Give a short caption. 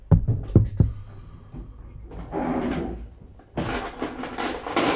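A desk drawer being handled: a few sharp knocks.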